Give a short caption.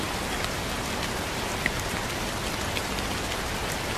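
Gentle rain falling steadily: an even hiss with scattered soft drop ticks.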